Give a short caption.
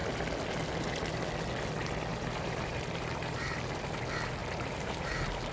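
Large aluminium pot of vegetable pulao boiling hard as its last water cooks off: a steady bubbling hiss with a low hum underneath.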